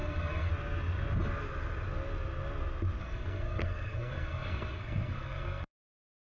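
Snowmobile engine running at a steady, slightly wavering pitch, with a few sharp knocks over it. The sound cuts out abruptly to silence near the end.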